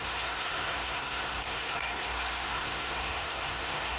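Teriyaki sauce sizzling and bubbling in a hot non-stick pan of fried chicken pieces, just poured in, a steady hiss. Two light clicks of a wooden spoon about halfway through.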